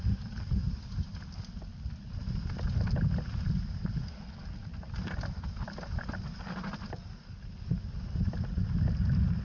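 Canyon Strive mountain bike riding fast down a loose, stony dirt trail, heard through an action camera mounted on the rider: a constant low rumble of trail vibration and wind on the microphone. Over it come rattling and clatter from the tyres on loose stones and the shaking bike, thickest around the middle.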